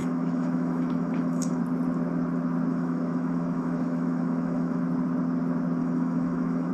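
Steady low hum with a faint hiss, and a few faint ticks about one and a half seconds in.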